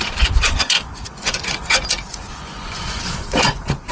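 Irregular metallic clinks and light knocks as the cylinder head of a Vauxhall Corsa 1.4 A14XER engine is rocked loose and lifted off the block by hand. The sharpest knocks come near the end.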